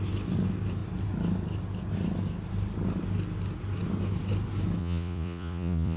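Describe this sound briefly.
Black-and-white cat purring while being stroked: a steady low rumble that pulses in a regular rhythm.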